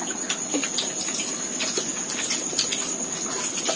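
Several people eating rice and dal with their hands from steel plates: scattered soft clicks and smacks of fingers against the plates and mouths chewing, the sharpest near the end, over a steady high-pitched whine.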